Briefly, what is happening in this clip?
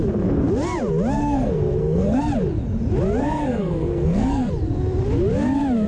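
Racing quadcopter's Emax 2306 2400KV brushless motors and propellers whining.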